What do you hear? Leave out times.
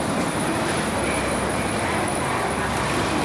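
Busy railway station ambience: a steady wash of indistinct crowd voices and movement mixed with train and platform noise, with a few faint clicks.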